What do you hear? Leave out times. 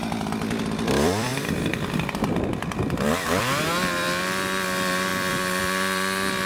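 Chainsaw revving up and cutting brush and saplings at ground level.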